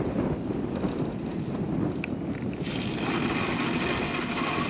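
Wind buffeting the microphone of a moving bicycle rider: a loud, steady rushing rumble. A single click comes just after two seconds, and about three seconds in a brighter steady hiss with faint whining tones joins it.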